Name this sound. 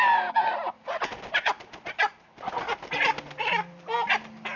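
chicken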